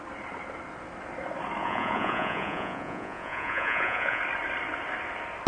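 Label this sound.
aircraft engine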